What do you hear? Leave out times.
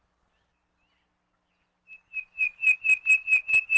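A bird singing.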